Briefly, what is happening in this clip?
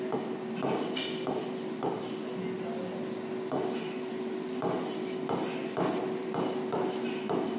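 Pen tip tapping and sliding on the glass of an interactive touchscreen board while writing: a string of irregular sharp taps with faint scratchy strokes between, over a steady low hum.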